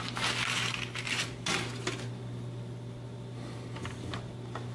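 Rustling and crinkling handling noise in the first two seconds, with one sharp click a little under two seconds in, then a few faint ticks over a steady low hum.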